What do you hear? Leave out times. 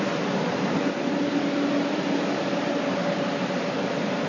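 Air-o-fan GBR36 vineyard tower sprayer's fan running at low speed, blowing spray into the vines: a steady rush of air with a steady tone running through it, over the pulling tractor's engine.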